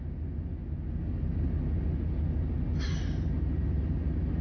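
Low, steady engine rumble heard from inside a truck cab, growing slightly louder, with a brief hiss about two and a half seconds in.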